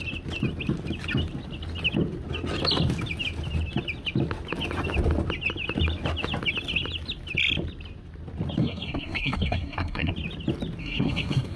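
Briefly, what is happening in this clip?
A brood of Wyandotte chicks peeping constantly in rapid high cheeps, with sharp clicks and rustles from the chicks pecking and scratching in pine shavings.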